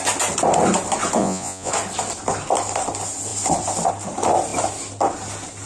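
Corgi puppy's claws clicking and scrabbling on a hard floor as it scampers about and tugs at a rope toy, with a few brief pitched sounds among the clicks.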